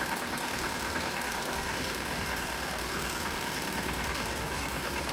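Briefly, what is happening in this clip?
Tractor's diesel engine running steadily while the hydraulic tipper lifts the trolley body.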